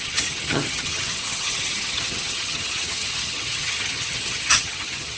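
Boiled potatoes with onion and spices sizzling steadily in hot oil in a pan, stirred and turned with a spatula that clicks against the pan a few times.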